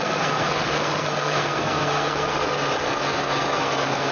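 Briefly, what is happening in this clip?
Motorcycle engine running while riding, with wind rush. The engine's pitch falls slowly as the bike eases off.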